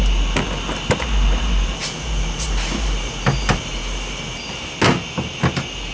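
Iron weight plates and dumbbells clanking as they are lifted off a car hood's sheet-metal underside and set down, a run of separate knocks with the loudest about four and a half seconds in.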